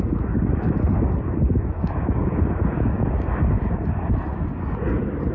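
Southwest Airlines Boeing 737 on final approach, its jet engines a steady rushing noise, with wind buffeting the microphone in irregular low thumps.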